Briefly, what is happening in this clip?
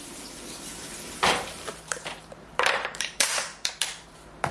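Kitchenware being handled on a countertop: a string of sharp clacks and knocks from a knife and plate, a glass food storage container with a snap-lock lid, and a plastic tub set down.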